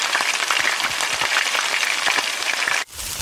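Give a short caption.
Food frying in hot oil, sizzling with dense crackles and pops.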